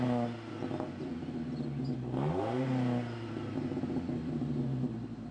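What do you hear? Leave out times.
2005 GMC Canyon's 2.8-litre inline-four exhaust, through a Flowmaster 40 Series muffler on the stock piping, idling with a steady burble and revved in place with several quick throttle blips.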